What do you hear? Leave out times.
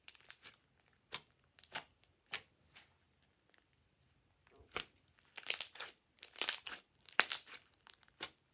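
Slime being squeezed and kneaded by hand, giving irregular sharp crackles and pops.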